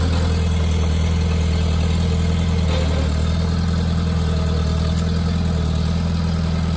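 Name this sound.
diesel engine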